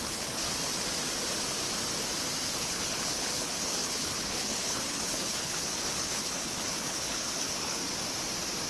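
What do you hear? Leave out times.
Creek in high water pouring over a boulder cascade: a loud, steady rush of whitewater.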